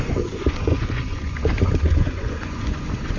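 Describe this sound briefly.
Transition Patrol carbon mountain bike descending a rough trail: wind buffeting the chest-mounted camera's microphone over the rumble of tyres on dirt and rock, with the bike's chain and frame clattering over bumps and a few harder knocks.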